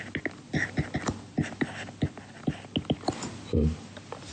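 Stylus tapping and scratching on a tablet screen while handwriting notes: a string of short, light clicks. A brief, louder low sound comes about three-quarters of the way through.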